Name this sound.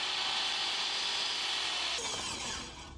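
table saw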